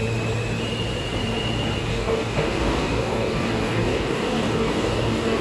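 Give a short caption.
R160 subway train pulling out of the station: a series of short electric tones stepping up in pitch as it starts to accelerate.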